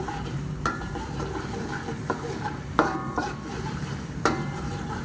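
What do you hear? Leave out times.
Minced garlic sizzling in hot oil in a metal wok while a spatula stirs and scrapes it.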